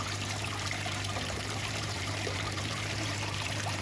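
Steady trickle of running water with a constant low hum underneath.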